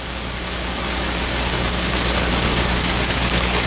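Steady hiss with a low hum underneath, slowly getting louder, and a faint tick about three and a half seconds in: room tone of the recording with no one speaking.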